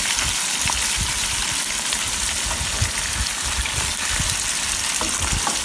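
Trout frying in a pan, a steady sizzle, with a spatula scraping and turning the pieces and a few soft knocks as the pan is handled.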